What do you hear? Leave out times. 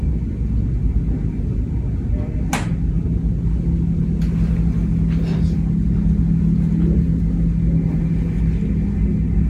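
Steady low hum of room tone.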